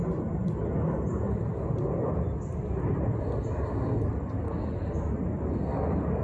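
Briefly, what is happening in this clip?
Outdoor ambience: a steady low rumble like a distant engine.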